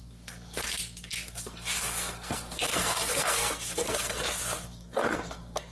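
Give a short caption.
Cardboard boxes handled on a tabletop.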